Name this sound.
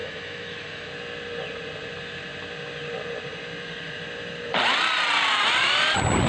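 drill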